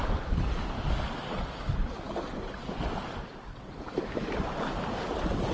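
Strong gusty wind buffeting the microphone, with waves washing on the shore behind it.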